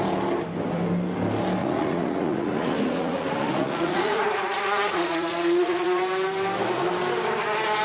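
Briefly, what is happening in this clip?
Several race cars' engines running hard as they pass along the track, overlapping one another. Their pitch climbs in repeated steps as the cars accelerate up through the gears.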